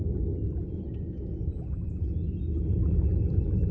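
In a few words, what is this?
boat motor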